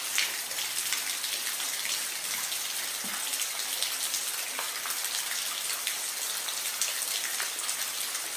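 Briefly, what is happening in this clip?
Gentle, steady rain: an even hiss with scattered sharper ticks of individual drops landing close by.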